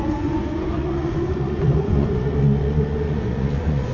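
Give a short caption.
Inside a C651 metro train as it gathers speed.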